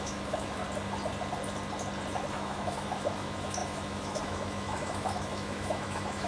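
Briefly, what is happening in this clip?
Aquarium water bubbling and trickling steadily, with many small pops and ticks, over a steady low hum.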